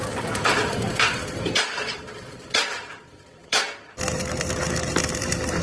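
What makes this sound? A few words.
arc welder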